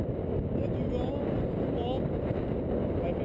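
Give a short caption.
Wind buffeting an action-camera microphone: a loud, steady, rough rumble with a faint voice showing through it in places.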